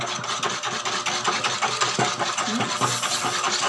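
A utensil beating a batter of egg and grated potato in a bowl, clicking and scraping against the bowl in a fast, uneven rhythm.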